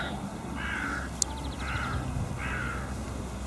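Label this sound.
animal calls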